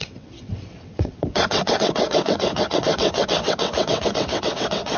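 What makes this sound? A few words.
marker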